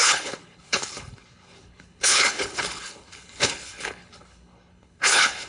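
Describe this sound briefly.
A high-carbon leaf-spring steel knife blade slicing into a sheet of paper in a cut test: about five short, crisp cuts with soft paper rustling between them. The blade has an edge and cuts, though it could take a sharper one.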